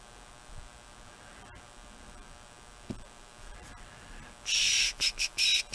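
Handled stack of glossy trading cards being slid and flipped against one another: a quick run of short papery swishes about three-quarters of the way in, after a stretch of faint room hum.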